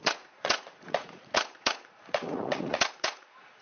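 Para P14 pistol firing a rapid string of sharp, ringing shots, about two a second, on a USPSA stage.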